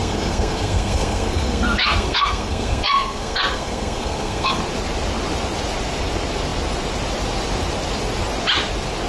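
Two puppies play-fighting, giving short sharp barks and yips: a quick run of five between about one and a half and four and a half seconds in, and one more later on.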